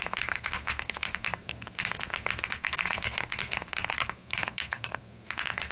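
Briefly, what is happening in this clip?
Typing on a Zoom75 mechanical keyboard.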